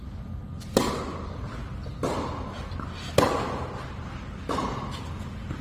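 Tennis rally: five racket-on-ball strikes about every 1.2 seconds, echoing in a large hall. The near player's hits are loud and sharp and alternate with softer, more distant returns from across the net. A steady low hum runs underneath.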